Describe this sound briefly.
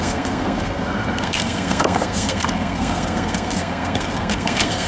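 Paper and packaging being handled: irregular rustling and crinkling of leaflets and box inserts, with scattered clicks and taps, over a faint steady hum.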